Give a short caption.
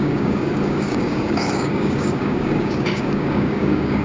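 Soft rustling and small clicks of hand-sewing: a needle and metallic thread drawn through fabric as small pearl beads are stitched on.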